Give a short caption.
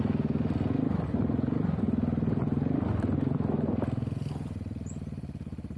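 GPX Moto FSE300R dirt bike engine running hard and steady, with scattered knocks.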